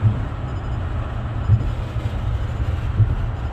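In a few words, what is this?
car engine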